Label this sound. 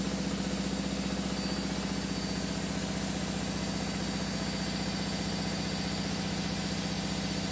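washing machine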